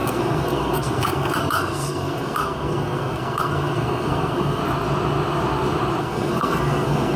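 Knife and fork cutting through crispy breaded fried eggplant on a plate: a handful of sharp clicks between about one and three and a half seconds in, and one more near the end, over a steady low background hum.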